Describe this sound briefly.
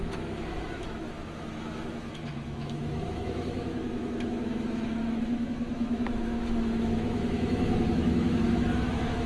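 Rock-crawling buggy's engine running at low, varying revs.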